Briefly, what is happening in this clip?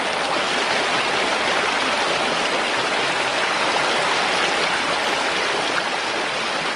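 Shallow rocky stream rushing and splashing over stones in a steady, even wash of water noise.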